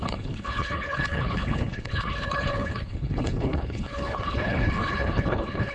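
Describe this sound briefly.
Wind buffeting the microphone over the knocks and rattles of a mountain bike rolling down a rocky trail.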